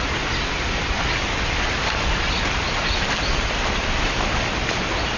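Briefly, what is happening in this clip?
Steady outdoor rushing hiss, water-like, holding an even level throughout, with faint short high chirps now and then.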